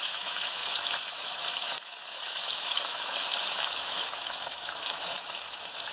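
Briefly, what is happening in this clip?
Surmai (kingfish) steaks deep-frying in hot oil in a pan: a steady, dense sizzle.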